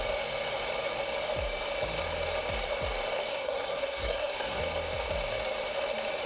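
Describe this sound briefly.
N500 Auto espresso grinder's motor running steadily as its burrs grind coffee beans into a portafilter at a fine espresso setting, a constant whirring grind.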